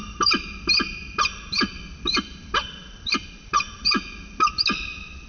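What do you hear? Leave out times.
Peregrine falcon calling at a food delivery.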